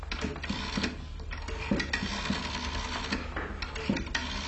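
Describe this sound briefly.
Telephone being dialled: several short stretches of quiet mechanical whirring and clicking, over a faint steady hum.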